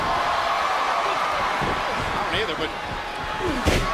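Wrestlers hitting the ring mat: a slam at the start and a louder one near the end, over steady arena crowd noise.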